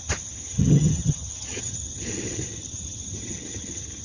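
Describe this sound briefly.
Insects trilling steadily at a high pitch.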